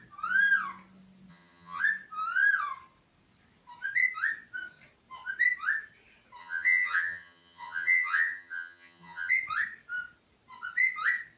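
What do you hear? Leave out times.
Pet Indian parrot whistling a repeated phrase: three longer rising-and-falling whistles.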